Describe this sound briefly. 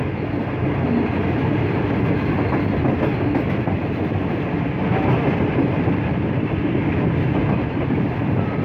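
Passenger train of the 16dn Karachi Express running at speed, heard from an open carriage doorway: a loud, steady rumble of wheels on rails with clickety-clack over the rail joints.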